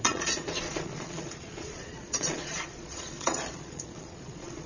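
A utensil stirring and scraping in a pan of nimki frying in oil. It comes in three short bouts of clatter and ends with a single click, over the steady sizzle of the oil.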